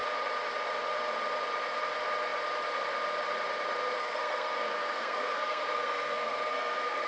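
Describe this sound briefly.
Monarch lathe running at slow spindle speed: a steady mechanical hum with a constant high whine.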